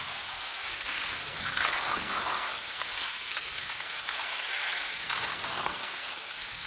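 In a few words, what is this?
wind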